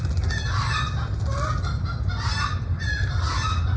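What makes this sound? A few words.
bird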